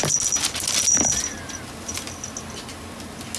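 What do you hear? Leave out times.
Russian Blue kitten scrabbling and pouncing on a rug after a wand toy: irregular scratches, taps and clicks of paws and claws, some sharper than others. A faint high steady whine comes and goes behind them.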